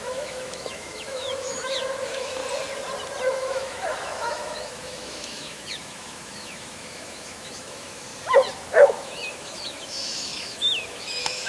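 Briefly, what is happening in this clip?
Pack of hunting dogs baying in the distance while trailing a hare, a long wavering chorus.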